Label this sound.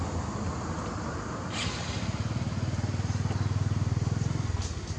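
motorbike engine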